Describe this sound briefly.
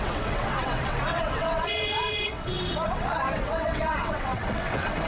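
Busy city street heard from inside a moving vehicle.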